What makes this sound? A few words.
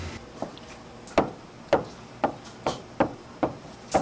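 knife chopping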